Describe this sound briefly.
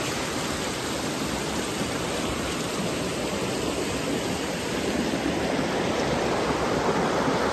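River water rushing over rocks.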